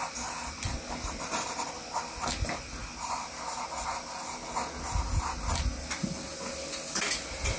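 Graphite pencil scratching on paper in quick, short hatching strokes, faint throughout. One sharp click about seven seconds in.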